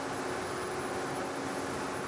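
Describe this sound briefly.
Engine of a wooden longtail boat running steadily under way: a constant drone with a steady rushing noise over it.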